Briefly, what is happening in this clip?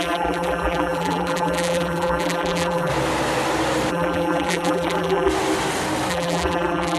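A pack of dirt Super Late Model race cars at racing speed around the oval, their V8 engines running loud and continuous. The engine pitch rises and falls as the cars go down the straights and through the turns.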